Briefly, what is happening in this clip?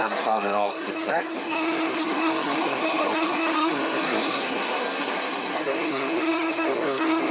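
Proscenic M7 Pro laser robot vacuum running across a rug: a steady motor and suction hum held at one fixed pitch.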